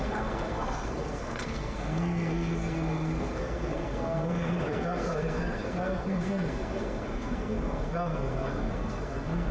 Husemannstraße, Berlin, Germany - Husemannstraße, spring night
Stereorecording from a lower balcony during the night, light traffic, people are talking on the terracce of a resturant below.